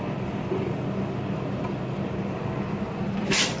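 A steady low hum, with a brief loud hiss about three and a half seconds in.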